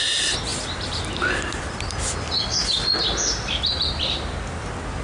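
Small birds chirping in the background, scattered short high calls, after a short breathy hiss in the first half second.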